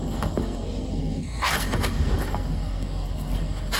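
Cardboard carton on a carpet being pawed and shifted by a cat: a few short scrapes and rustles, one about one and a half seconds in and two close together near the end, over a low steady hum.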